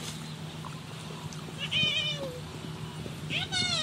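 Two short, high, wavering animal cries, one about halfway through and a second, rising one near the end, over a faint steady low hum.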